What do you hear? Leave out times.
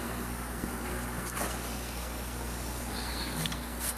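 Steady low electrical hum with a hiss over it, the background noise of an old courtroom video recording, with a few faint clicks and no speech.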